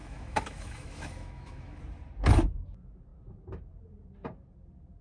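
A car door shuts with a heavy thud about two and a half seconds in, heard from inside the cabin, and the outside hiss drops away behind it. A few light clicks come before and after.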